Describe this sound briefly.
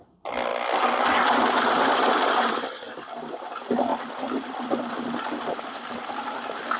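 Corded electric drill spinning a paddle mixer through wet concrete mix in a plastic bucket, the paddle churning and scraping the bucket.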